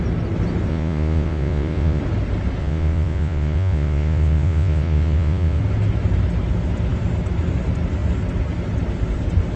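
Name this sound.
locomotive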